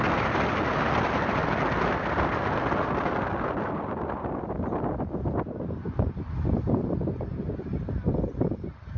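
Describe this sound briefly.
Road and wind noise of a car driving through a long covered bridge.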